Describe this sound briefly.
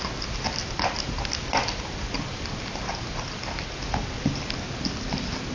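A dog gnawing on a chew held between her paws: irregular crunching clicks.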